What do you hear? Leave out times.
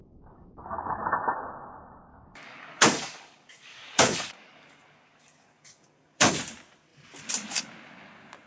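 Metallic clicking and sliding of a Schmidt-Rubin K11 straight-pull rifle's action as it is loaded with 7.5x55 cartridges.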